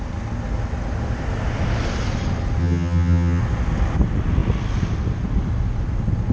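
Car driving along a city street: low road and engine rumble with wind buffeting the microphone. A hiss swells briefly about one and a half seconds in and again about four and a half seconds in.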